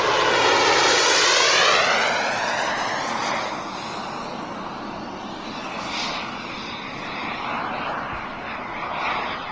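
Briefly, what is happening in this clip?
EvoJet 220 gas turbine of a giant-scale RC Fiat G91 model jet flying past, its jet noise sweeping down and back up in a phasing way as it passes.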